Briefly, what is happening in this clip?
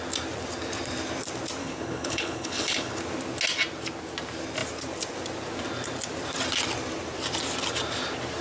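Paper handling: scattered light clicks, taps and short rustles as foam adhesive dots are peeled off their backing and pressed onto a small cardstock square.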